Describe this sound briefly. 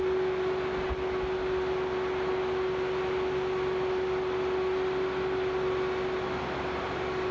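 A large engine running steadily and loudly, with a strong steady hum over a rushing noise.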